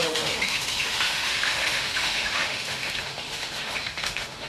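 Coconut-crumbed prawns deep-frying in hot vegetable oil in a wok: a steady crackling sizzle with many small pops, slowly fading.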